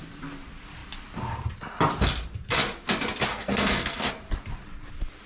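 A run of sharp clicks and knocks, several in quick succession between about one and four seconds in, from gloved hands handling a screwdriver and wires at a clothes dryer's terminal block.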